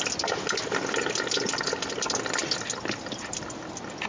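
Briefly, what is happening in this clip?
Engine coolant splashing and dripping out of the Maestro's opened thermostat housing, which was taken off without draining the cooling system first.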